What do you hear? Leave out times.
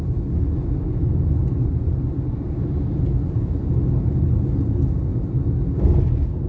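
Steady low rumble of a vehicle travelling along a highway, engine and road noise.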